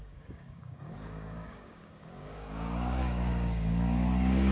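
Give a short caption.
Polaris RZR side-by-side's engine revving up and dropping back repeatedly as it accelerates over dirt tracks, loudest in a hard run early on.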